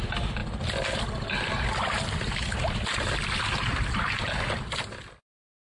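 Wind buffeting the microphone over water noise on a small outrigger boat at sea, with a few sharp clicks; it fades out into silence about four and a half seconds in.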